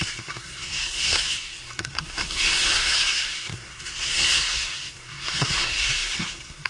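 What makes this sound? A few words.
skis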